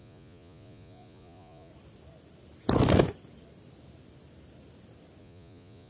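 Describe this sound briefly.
A spotted dove's wings clattering as it takes off.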